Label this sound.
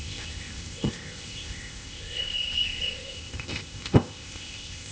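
outdoor ambience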